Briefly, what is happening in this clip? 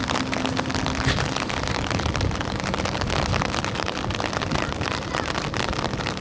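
Light rain pattering steadily, a dense crackle of small drop hits.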